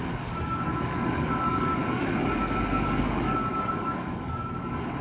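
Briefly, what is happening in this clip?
Fire engine's diesel engine running as the truck backs up.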